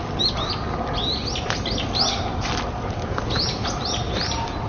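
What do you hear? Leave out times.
Small birds chirping: short, high, arching chirps repeated many times over in quick runs, with a few soft clicks between them.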